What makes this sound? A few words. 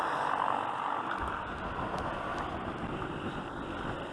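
helicopter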